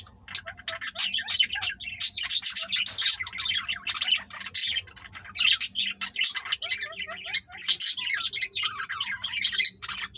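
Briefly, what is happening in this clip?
Indian ringneck parakeets chattering.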